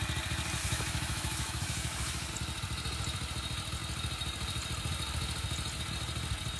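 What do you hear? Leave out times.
Small motorcycle engine idling steadily, a low, even rumble of quick firing pulses.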